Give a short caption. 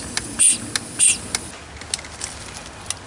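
Sharp clicks and light squeaks from hands working small brake-bleeding tools and fittings.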